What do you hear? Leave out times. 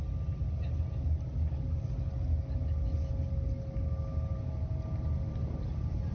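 Large car ferry's engines running while the ship lies at its berth: a steady low rumble with a faint constant hum above it.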